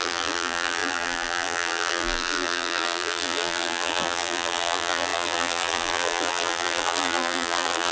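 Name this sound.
stream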